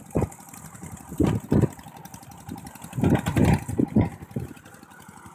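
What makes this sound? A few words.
walking tractor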